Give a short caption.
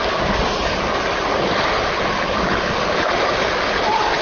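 Pool water lapping and splashing as a polar bear swims and rears up holding an orange buoy.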